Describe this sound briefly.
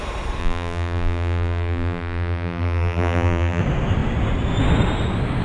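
New York City subway train running on the rails: a loud, steady low rumble with a faint high whine that rises slowly in pitch as the train picks up speed.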